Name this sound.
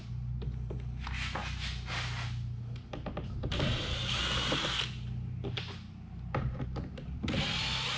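cordless drill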